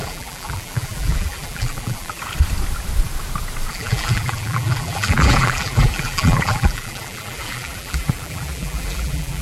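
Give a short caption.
River water splashing and lapping around an inflatable inner tube and the towing craft, churned by the rider paddling with his hands.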